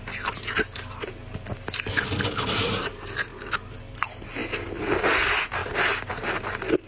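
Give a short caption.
Powdery freezer frost being scraped and crunched: a dense, continuous crackling scrape of ice crystals.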